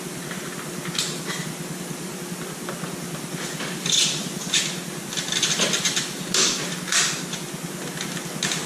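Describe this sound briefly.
Scattered small clicks and taps of metal mounting hardware and brackets being handled and fitted, irregular.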